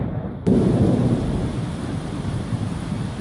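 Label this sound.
thunder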